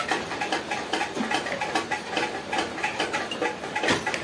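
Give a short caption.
Coloured pencil scratching on paper in quick, repeated strokes.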